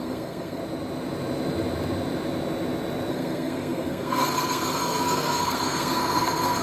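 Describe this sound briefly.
CNC lathe running with the tool cutting a spinning workpiece: a steady mechanical cutting noise.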